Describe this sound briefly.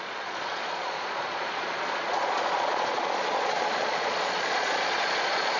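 Northern class 156 diesel multiple unit running past on curved track, growing louder as it nears.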